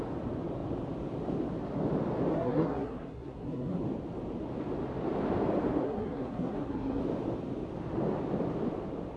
Località Baratti, Piombino LI, Italia - Waves of Tyrrhenian sea
Waves rolling onto beach. recorded during the night on the beach of Baratti, using a Tascam DR-70 with its internal microphones.
TOS, Italia, 10 August 2019, ~03:00